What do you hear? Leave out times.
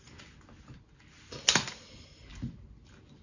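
Handling noises from scissors and flower stems being set into a vase.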